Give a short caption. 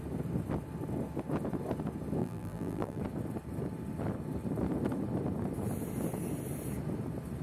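Wind buffeting the microphone over the low rumble of a fire-rescue boat's engines as it motors away from the dock, throwing a wake.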